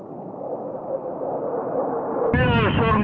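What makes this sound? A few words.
jet aircraft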